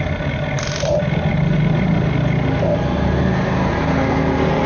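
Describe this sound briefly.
Electric motors of a Huina radio-controlled toy excavator whining as the arm lifts and the cab swings.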